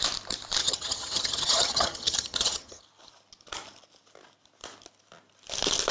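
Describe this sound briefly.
Foil and plastic trading-card pack wrappers being torn open and crinkled by hand in repeated short bursts.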